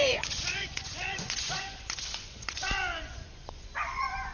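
A whip cracking sharply over and over, about every half second, during a protection-dog long bite run, with short excited cries in between, the loudest right at the start.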